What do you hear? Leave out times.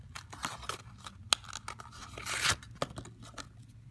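Hands unpacking Shopkins Happy Places toy packaging: a cardboard box opened, a paper leaflet shuffled and small clear plastic wrappers crinkled and torn. Scattered rustles, clicks and tearing.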